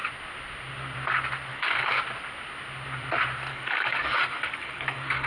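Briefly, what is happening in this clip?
Trowel scraping mortar off a hand-held board and throwing it onto a window reveal being rendered.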